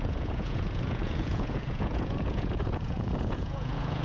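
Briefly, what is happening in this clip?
A small motorcycle engine running steadily while riding, with wind buffeting the microphone.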